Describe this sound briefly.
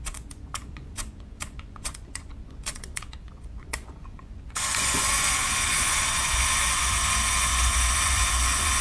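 Zenit 122 SLR's mechanical self-timer.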